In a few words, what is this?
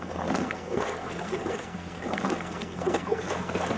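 motor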